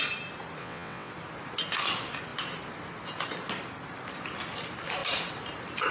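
Metal weight plates and bar being handled for weighing. One sharp metallic clank with a brief ring at the start, then a scattered series of lighter clinks and knocks.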